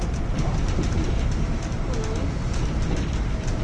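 Downtown street noise heard while walking: a steady heavy low rumble of traffic with a faint regular ticking high above it, and a faint voice briefly near the middle.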